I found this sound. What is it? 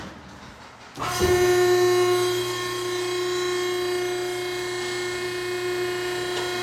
Soundscapes > Indoors
recorded the baler with my iPhone again at work. Who knows, maybe I'll do a 4th. But only if it was super full and could give a more interesting sound than these 3.
box, cardboard, crushing